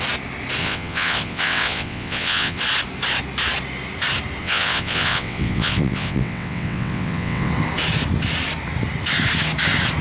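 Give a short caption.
Airbrush spraying paint in many short on-off bursts of hiss, with a low steady hum underneath.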